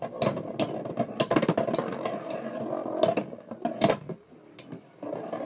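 Two Beyblade spinning tops whirring against the plastic stadium floor, clashing with repeated sharp clacks. The whirring dies down briefly about two thirds of the way through, then picks up again.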